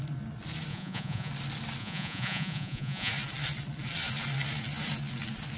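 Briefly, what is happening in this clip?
Disposable plastic gloves crinkling and rustling as hands squeeze and roll sticky rice into a ball, over a steady low hum.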